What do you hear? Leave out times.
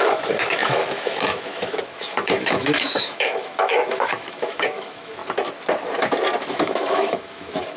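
Hand screwdriver backing out the screws of a UPS's sheet-metal case: an irregular run of small clicks, scrapes and light knocks, in clusters with short pauses between.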